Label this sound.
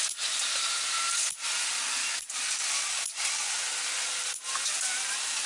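air rifle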